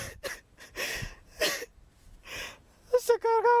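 A man's voice: several short, breathy gasps for air, then about three seconds in a long, high, drawn-out vocal note as he starts a word.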